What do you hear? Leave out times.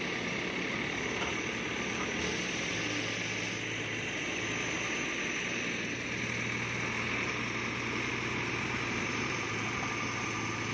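Mini crawler excavator's engine running steadily as the machine tracks and swings.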